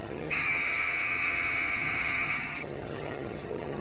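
Ice hockey arena's scoreboard buzzer sounding one long steady tone for a little over two seconds, starting about half a second in and cutting off sharply, with the game clock at zero: the signal that play has ended. Crowd chatter from the stands continues underneath.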